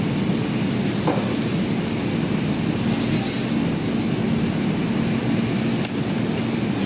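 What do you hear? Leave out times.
Air-cooled chiller running.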